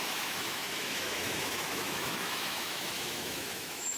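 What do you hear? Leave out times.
Sea surf washing onto a shallow sandy beach.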